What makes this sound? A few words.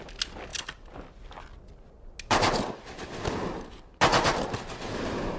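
rifle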